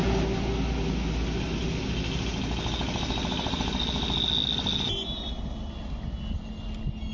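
Heavy Tata truck driving past and pulling away, its engine and tyre noise loud at first and slowly fading. About five seconds in, the sound cuts abruptly to quieter road traffic with a faint engine hum.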